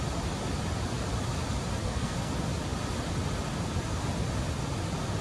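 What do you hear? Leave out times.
Large waterfall plunging into a rocky canyon, heard from close above at its brink: a loud, steady rush of falling water that never changes.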